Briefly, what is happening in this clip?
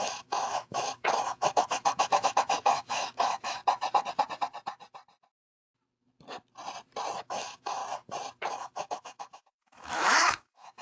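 Pastel and ballpoint pen scraping across paper in drawing strokes.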